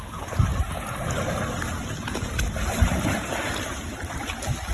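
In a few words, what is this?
water splashing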